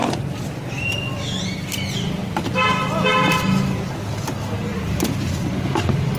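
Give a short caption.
Low rumble of road traffic.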